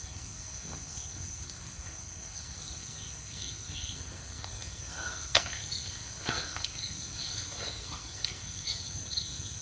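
Steady insect drone at two high pitches over a low rumble, with a few faint clicks and knocks; the sound cuts out for a moment near the end.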